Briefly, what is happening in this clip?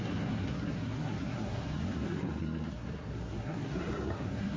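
A steady stream of Harley-Davidson V-twin motorcycles riding past at low parade speed, their engines making a continuous deep rumble.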